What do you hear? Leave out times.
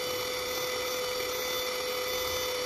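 Built-in electric air pump of a queen-size air mattress running steadily in deflate mode, drawing the air out as the mattress goes down: a constant motor hum.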